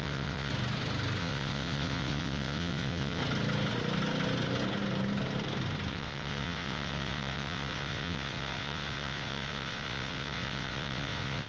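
Tow truck's engine idling steadily; the sound cuts off near the end.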